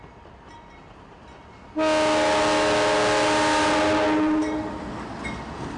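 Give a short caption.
Norfolk Southern freight train approaching.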